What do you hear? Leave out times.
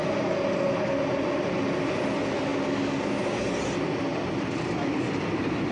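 Subway train running through a tunnel, heard from inside the car.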